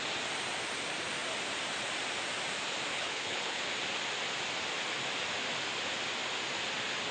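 Swift river current rushing over rocks: a steady, loud wash of flowing water.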